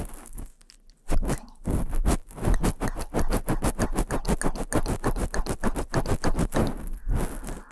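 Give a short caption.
Ear pick scraping inside the ear of a KU100 binaural dummy-head microphone.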